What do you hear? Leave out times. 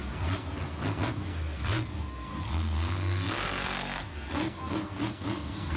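Monster truck engine revving hard and dropping back again and again, its pitch rising and falling, with several sharp bangs along the way.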